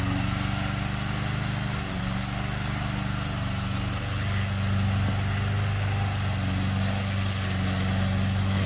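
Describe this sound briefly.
The Black Shark 800 remote-control slope mower's 764 cc two-cylinder gasoline engine running steadily while it mows, its pitch dipping and recovering several times as the load changes.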